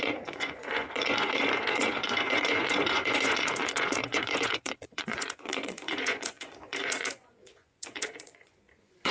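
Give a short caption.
Glass marbles rolling down grooved wooden tracks: a continuous rolling rumble dotted with clicks as they knock together and against the track.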